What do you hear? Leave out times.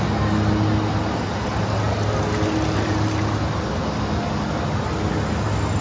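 Steady road traffic, with cars running and passing.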